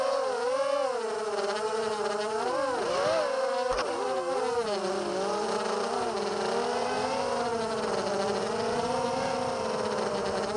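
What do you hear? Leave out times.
The four DYS BE1806 2300KV brushless motors and HQ 5040 propellers of a 250-size FPV racing quadcopter, heard from its onboard camera, making a steady buzzing whine.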